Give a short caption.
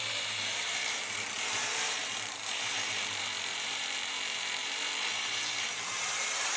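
Electric hammer drill boring into a ceramic-tiled wall, running steadily with a whine.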